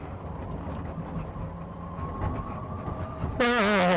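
Cockpit sound of the Drayson B12/69EV electric racing car at speed: a steady rumble of tyres and wind over a faint electric motor whine. About three seconds in, it switches abruptly to the car's whine heard from outside. This whine is much louder, with several overtones, and it dips in pitch and then holds.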